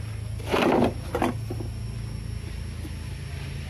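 A metal combination square and pencil handled on a plywood board: a sharp click at the start, then a short scraping rustle about a second in. A steady low hum runs underneath.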